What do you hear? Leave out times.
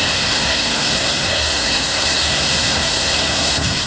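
Cordless drill running steadily as its bit bores a drainage hole through a black plastic tub.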